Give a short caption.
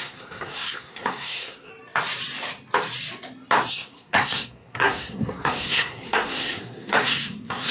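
A plastic squeegee rubbed in short strokes over a self-adhesive marble-pattern sheet on a kitchen slab, smoothing it down.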